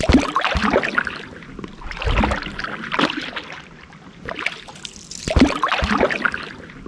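Kayak paddle blades dipping and splashing through the water in repeated strokes, a surge of splashing every two to three seconds.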